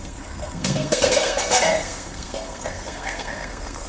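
A metal slotted ladle clinks and clatters against a metal cooking pot for about a second, starting about a second in, over the low, steady bubbling of a fish curry simmering down in the pot.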